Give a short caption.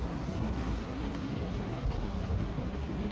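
Steady low rumble and hiss of wind buffeting the microphone, mixed with the road noise of a moving vehicle, with no distinct events.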